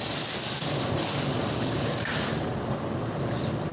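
Water running from a kitchen tap into a steel sink, with a single light clink about two seconds in.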